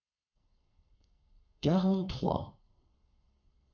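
A single voice saying one French number word, 'quarante-trois', about two seconds in. The rest is near silence.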